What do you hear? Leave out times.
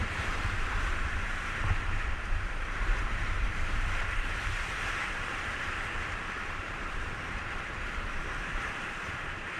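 Whitewater rushing and churning around a whitewater kayak running a rapid, with steady low buffeting on the microphone.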